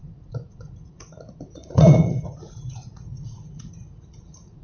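Small clicks of metal tweezers working the plastic push-pin lock of a CPU cooler's heatsink, pressing the lock to release it, with one sharp louder click about two seconds in.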